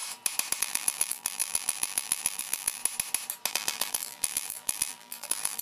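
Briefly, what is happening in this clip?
Hand hammer forging hot leaf-spring steel on an anvil, the anvil ringing with each blow.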